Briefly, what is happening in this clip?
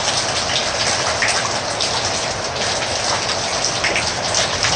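Heavy rain falling steadily, a dense hiss with many close drops ticking.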